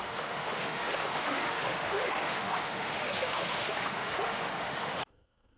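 Running water, like a flowing stream: an even rushing noise that cuts off suddenly about five seconds in.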